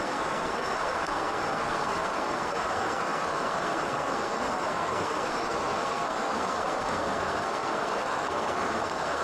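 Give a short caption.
Steady rush of a rocky stream running over rapids, with a few faint ticks.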